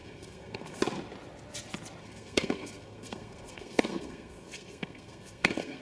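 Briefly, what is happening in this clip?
Tennis rally.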